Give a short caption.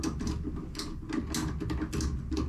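Hand screwdriver turning hose-clamp screws on fuel hoses, an irregular run of small metallic clicks and ticks, over a steady low hum.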